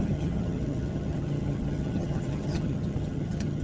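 Cabin noise of a Boeing 737-800 taxiing after landing: a steady low rumble from its engines and its wheels rolling on the taxiway. Two short clicks come in the second half.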